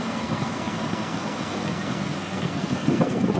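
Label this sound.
motorcycle engine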